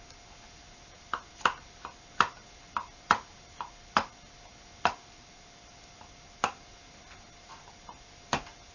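Light hammer taps, about a dozen at irregular intervals, on the housing of an outboard's power trim-and-tilt electric motor, knocking it to free a bearing stuck inside. A faint steady hum runs underneath.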